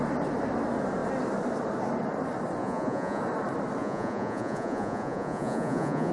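Steady murmur of a congregation talking among themselves in a large church, many voices blending into one babble. The organ's last chord dies away in the first half-second.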